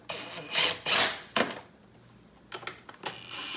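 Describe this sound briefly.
Workshop clicking and knocking from tools and the plastic air box being fitted and bolted down, in several short runs of sharp clicks.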